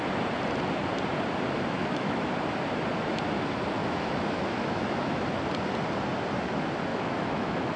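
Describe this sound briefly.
Ocean surf breaking on a beach: a steady, unbroken roar of waves.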